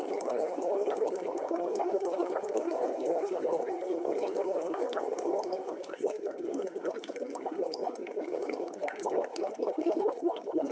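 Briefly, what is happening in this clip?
Fish-tank air bubbles: a steady, dense bubbling of many small bubbles in the water, with no change in level.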